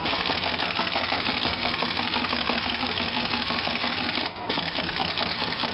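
Automatic through-hole component insertion machine running, its insertion head working with a rapid, even mechanical clatter. The clatter dips briefly about four and a half seconds in.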